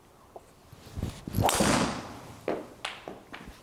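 A full driver swing: a swish of the club through the air, then one sharp, loud crack as the driver head strikes the ball, which drives straight into the simulator's impact screen. A few lighter knocks follow over the next two seconds.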